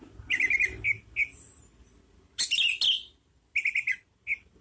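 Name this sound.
thrush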